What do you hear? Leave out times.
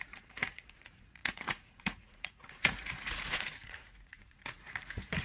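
Thin clear plastic bag crinkling and crackling with scattered sharp clicks as it is handled and a scalpel works the sellotape off it.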